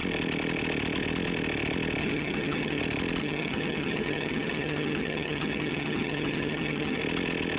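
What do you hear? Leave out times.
Husqvarna 55 Rancher two-stroke chainsaw running at a steady idle.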